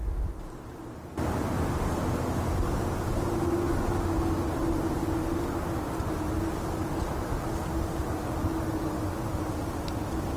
Socerb, Slovenia
Soundscape viewing the town